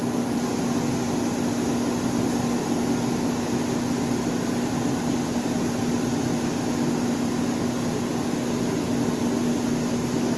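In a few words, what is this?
machine hum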